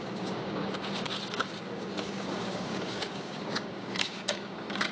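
Light clicks and rustles of cardboard hang cards and twist ties being handled while silicone bottle brushes are carded, over a steady low factory hum.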